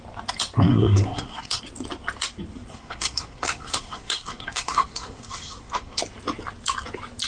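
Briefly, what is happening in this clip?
Close-miked wet chewing and lip-smacking of a mouthful of yam fufu and egusi soup, with many quick smacks.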